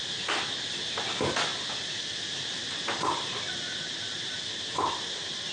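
Steady high insect drone, like crickets, with several short sharp clicks scattered through it.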